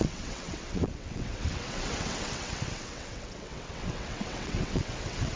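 Small waves washing onto a sandy beach, the wash swelling about two seconds in, with wind buffeting the microphone.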